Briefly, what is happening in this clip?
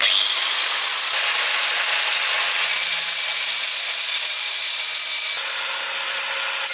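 Angle grinder with a cutting disc cutting through a beef marrow bone clamped in a vise.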